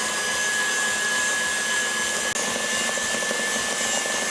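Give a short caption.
KitchenAid stand mixer running steadily, its whisk beating cooked pastry cream smooth in a stainless steel bowl.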